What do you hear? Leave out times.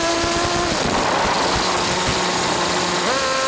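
Nitro RC car's small two-stroke glow engine revving, its high pitch stepping up and down as the throttle opens and closes, with a couple of stretches where it drops back under the noise. A steady hiss of static from a wireless camera's audio link runs under it.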